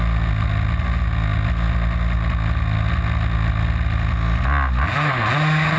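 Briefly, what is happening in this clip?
Small two-stroke petrol engine of an HPI Baja 5B 1/5-scale RC buggy idling steadily while the car sits still.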